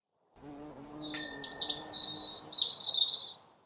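Bird-like chirping and tweeting over a low steady hum. It begins with a sharp click about one and a half seconds in and fades out just before the end.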